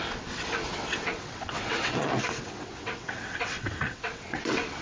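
Top half of a melamine-faced chipboard casting flask being handled and set down onto the bottom half over its locating pins: a few wooden knocks and clunks, the loudest about two seconds in and two more near the end.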